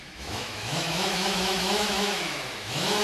Berlin Bürknerstr., backyard window - workers, chain saw
workers cutting branches from a tree
(Sony PCM D50)